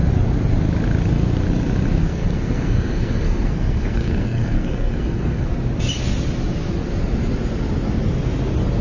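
City street traffic: a steady low rumble of passing road vehicles, with one short, sharp hiss about five and a half seconds in.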